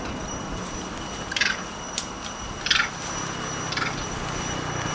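Loud, steady high-pitched screech made of a few unwavering tones, which the rider takes for insects, over wind and tyre noise from the moving trike. Three short chirps cut through it, and a low hum comes in past the middle.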